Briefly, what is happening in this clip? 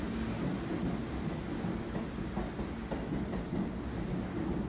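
New York City subway trains running at a station platform: a steady motor hum and rumble from the cars.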